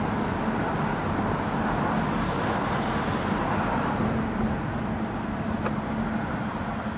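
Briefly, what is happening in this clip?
Road and tyre noise of a car driving on city streets.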